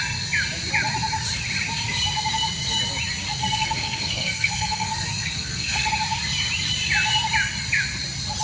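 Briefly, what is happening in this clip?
Wild birds calling outdoors.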